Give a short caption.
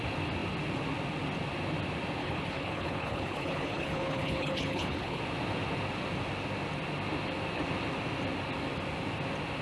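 Steady road and engine noise heard inside a car travelling on a highway.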